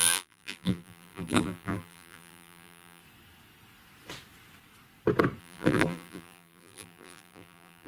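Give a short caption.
Clicks and knocks of metal tool parts being handled and set down as an angle grinder is taken apart.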